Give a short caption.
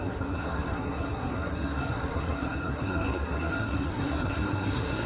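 VIA Rail GE P42DC diesel locomotive and its coaches rolling slowly into a station stop, the engine rumble growing steadily louder as the train approaches.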